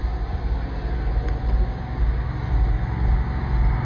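The engine of a van-mounted high-pressure drain jetting unit running steadily as a low rumble, with a faint steady whine over it.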